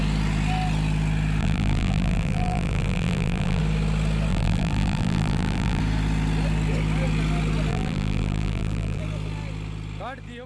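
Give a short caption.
John Deere 5105 tractor's three-cylinder diesel engine running at a steady, constant speed while pulling a harrow through deep sand, with crowd voices over it.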